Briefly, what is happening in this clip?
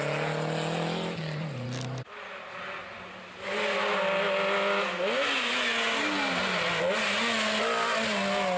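Rally car engines at full throttle through tight corners, one car after another. Each engine revs up and drops back sharply with every gear change and lift-off, and each clip cuts off abruptly. The first clip is a Renault 5 GT Turbo.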